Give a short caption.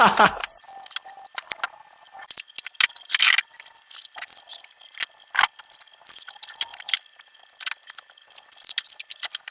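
Light clinks, taps and rattles of small household items being picked up and set down on a wooden table.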